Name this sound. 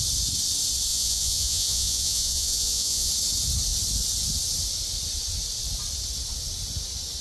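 cicada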